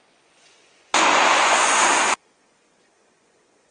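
A burst of steady, even noise, like a rush or hiss, lasting about a second. It starts about a second in and cuts off abruptly, with near silence before and after it.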